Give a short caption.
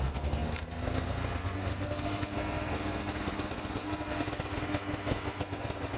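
2004 Arctic Cat F6 Sno Pro EFI snowmobile's 600 cc two-stroke twin, fitted with an aftermarket air intake kit, being started. A few clicks come first.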